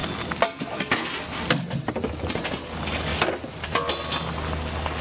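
Hard plastic car parts being handled and worked apart: an irregular run of clicks, knocks and creaks.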